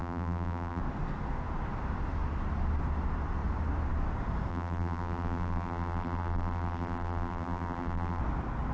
Lyeninski Rayon, Minsk, Belarus - under the bridge
7 August 2016, ~16:00